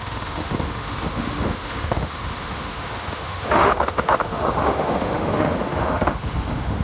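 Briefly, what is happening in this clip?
Motorbike engine running on the move.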